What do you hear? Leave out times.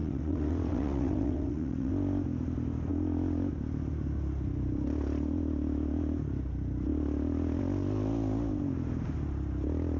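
A quad's (ATV's) engine running hard under racing throttle, its pitch rising and falling again and again as the throttle opens and closes, heard close up from the onboard camera.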